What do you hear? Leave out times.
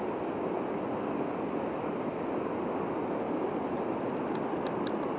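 Steady rushing of river water pouring over a low dam, an even noise that holds at one level throughout.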